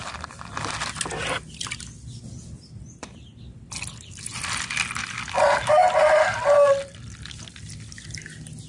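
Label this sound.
rooster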